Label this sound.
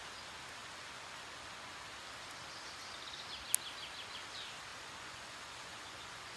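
outdoor ambience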